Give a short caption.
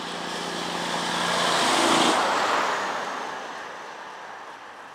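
A car passing close by on an asphalt road.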